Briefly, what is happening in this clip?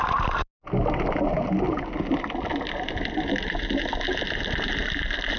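Underwater sound picked up by a submerged camera: a gurgling, sloshing water hiss with many fine crackling clicks, and a faint tone that slides down in pitch several times.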